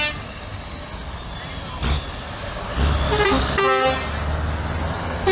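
Truck air horns sounding in short blasts: one held note cuts off just after the start, two loud toots come about halfway through, and a brief one near the end. Under them is the low rumble of a passing truck's diesel engine.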